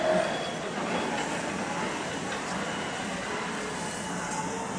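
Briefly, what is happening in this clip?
Class 67 diesel locomotive running as it leads a train of coaches slowly round curved track.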